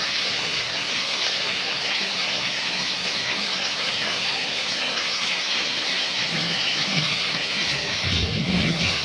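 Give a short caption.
Heavy rain pouring down steadily.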